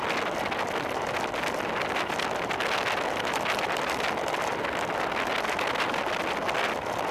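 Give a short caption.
Wind rushing over the microphone of a handlebar-mounted camera on a road bike descending at speed.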